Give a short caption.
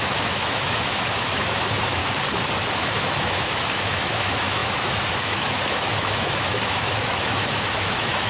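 Small winter-thaw waterfall: stream water pouring over a low rock ledge into a foamy pool, a steady, unbroken rush of water.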